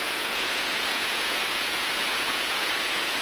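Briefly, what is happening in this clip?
A steady, even rushing hiss with no rhythm or pitch.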